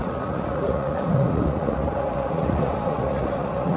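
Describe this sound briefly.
Steady low rumble and hum of a cruise ship's machinery as it moves slowly past at close range, with a few steady tones held above the rumble.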